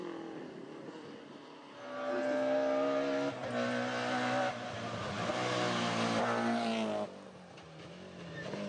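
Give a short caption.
Rally cars driven flat out past the microphone one after another, engines revving high and their pitch dropping at each gear change and lift-off.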